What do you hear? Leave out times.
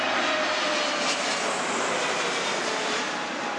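Boeing 777-300ER's twin GE90-115B turbofan engines on final approach, passing low overhead: loud, steady jet noise with faint whining tones that slowly fall in pitch as the aircraft goes by.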